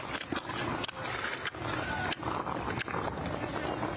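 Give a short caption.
Close-miked eating sounds: wet chewing, smacking and crunching of raw crab chunks in a spicy, sour sauce, with many small clicks and crackles from lips and crab shell.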